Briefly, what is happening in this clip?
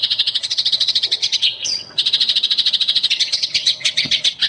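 Sparrows calling in a rapid, dense run of sharp chirps: the agitated chattering of sparrows fighting.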